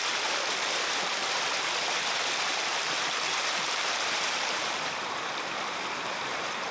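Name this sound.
stream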